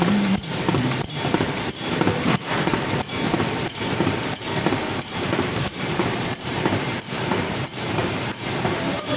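Bobst Visionfold folder-gluer running at production speed, folding and gluing popcorn carton blanks as they pass along its belts: a dense, steady mechanical din with a regular beat about every two-thirds of a second.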